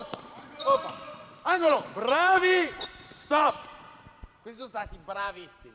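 Basketball drill on an indoor court: a ball bouncing a few times amid short, bending, high-pitched squeaks and calls from the players. The loudest of these comes about two and a half seconds in.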